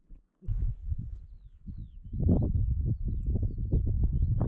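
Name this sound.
fabric rustling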